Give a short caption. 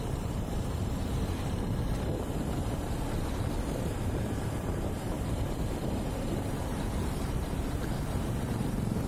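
Riding noise from a moving motorcycle: a steady rush of wind on the microphone over the bike's running engine, heaviest at the low end.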